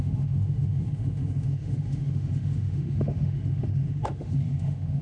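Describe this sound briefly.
Pickup truck's V8-style exhaust idling with a steady deep rumble through a new Borla ProXS muffler, the engine warm.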